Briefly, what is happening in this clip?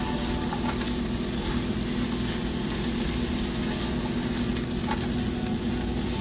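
Chopped red onions and garlic sizzling in oil in a nonstick frying pan as a silicone spatula stirs them: a steady frying hiss with a couple of faint taps.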